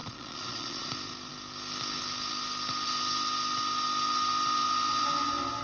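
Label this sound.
hum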